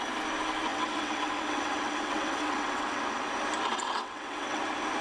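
Axminster metal-turning lathe running steadily while drilling a spacer, with a constant motor hum under the cutting noise. The sound dips briefly about three and a half seconds in, then carries on.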